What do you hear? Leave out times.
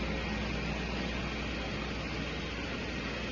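Walk-behind concrete floor grinder grinding a concrete floor while a 4.0 kW three-phase industrial dust extractor sucks up the dust through a hose: a loud, steady machine roar.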